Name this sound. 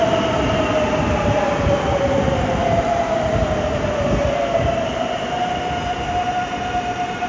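subway train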